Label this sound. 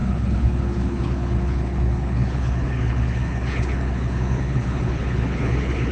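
machine hum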